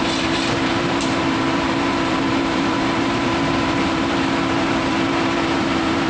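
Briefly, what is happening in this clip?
Steady electrical hum and hiss.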